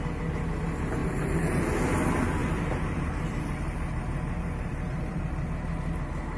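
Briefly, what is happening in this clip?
Diesel construction machinery running steadily.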